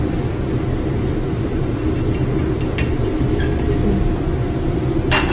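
Utensils clinking and scraping against a stainless steel mixing bowl and a small steel pot as sauce is scraped in and mixed into mung bean noodles: a few light clinks, then a short burst of louder clinks near the end, over a steady low room hum.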